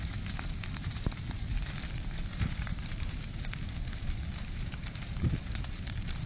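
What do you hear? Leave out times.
Brush fire of piled tree limbs crackling, with many small sharp pops over a steady low rumble.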